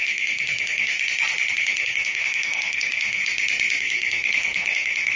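A toy duck's mechanism running: a steady high-pitched whirring buzz with rapid, even clicking.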